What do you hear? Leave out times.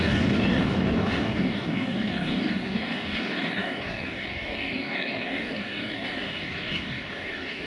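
060-EA electric locomotive sounding its horn in two blasts.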